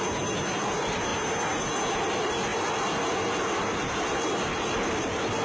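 HAL Cheetah light helicopter hovering close overhead: loud, steady turbine and rotor noise with a thin high whine.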